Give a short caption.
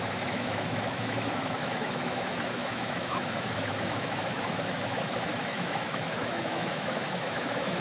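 Water running steadily over the rocks of a small waterfall and stream, an even rushing trickle.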